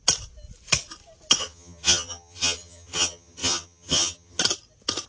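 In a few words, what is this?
digging tool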